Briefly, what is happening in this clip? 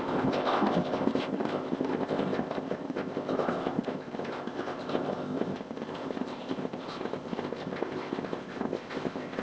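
Hoofbeats of a harnessed horse trotting at speed, a rapid, even clatter.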